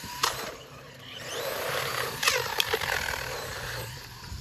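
A 1:16 scale remote-control truck driving hard: its electric motor whines up and down in pitch as it speeds up and slows, with the tyres scrabbling over the ground. A few sharp knocks, about half a second in and again near the middle, as the truck hits or lands.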